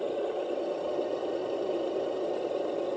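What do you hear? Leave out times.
Radio-controlled CAT 953 track loader model running with a steady engine-like drone as it crawls up onto a lowboy trailer.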